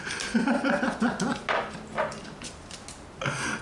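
Fingers rummaging among folded paper slips in a small ceramic bowl, with a few light clinks against the bowl and paper rustling as a slip is unfolded.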